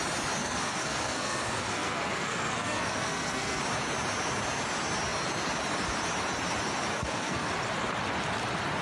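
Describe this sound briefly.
Steady roar of the Blang Kolam waterfall, a drop of about 50 metres.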